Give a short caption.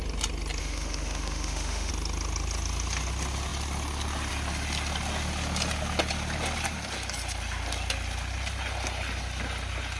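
Ferguson TE-F tractor's four-cylinder diesel engine running steadily under load while pulling a mounted plough.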